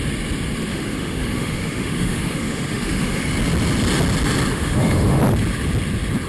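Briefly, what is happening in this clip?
Wind rumbling on the microphone over the rush of river rapids, with a few short splashes of paddle strokes.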